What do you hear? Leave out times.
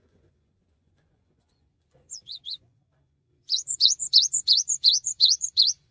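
Cinereous tit (gelatik batu) singing.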